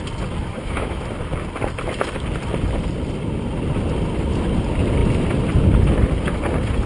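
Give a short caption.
Mountain bike descending a rocky gravel trail: tyres crunching over loose stones and the bike rattling, with wind rushing on the bike-mounted camera's microphone.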